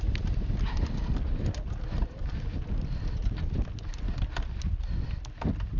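Mountain bike rattling over a rough dirt singletrack: irregular clicks and knocks of the frame, chain and parts over bumps and stones, over a steady low rumble of tyres and wind on the microphone.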